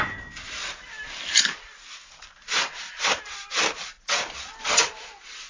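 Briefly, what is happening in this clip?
Sharp knocks.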